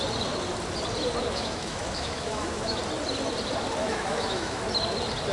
Mannheim, Deutschland - Statue de Wolfgang Heribert von Dalberg
Stadt, Menschen, Restaurants, Vögel, Wasser, Flugzeug, Urban